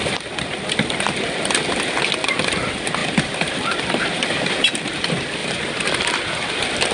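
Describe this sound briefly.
Hail falling in a heavy downpour: dime- to quarter-sized hailstones clicking and pattering on hard surfaces over a steady hiss of rain.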